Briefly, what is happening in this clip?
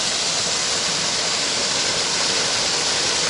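Steady rush of water from a small waterfall and rocky mountain stream.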